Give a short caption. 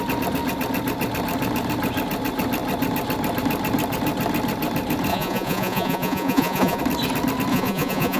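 Home embroidery machine stitching lettering into a terry-cloth face washer. A fast, even needle chatter with a motor whine that wavers in pitch as it works.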